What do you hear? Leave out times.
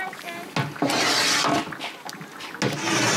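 Long wooden paddle stirring thick, hot pomegranate paste in a large metal cauldron.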